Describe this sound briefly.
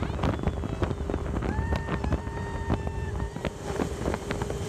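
A small motorboat's engine running steadily while the boat is under way, with a steady hum.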